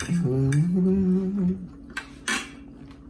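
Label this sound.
cutlery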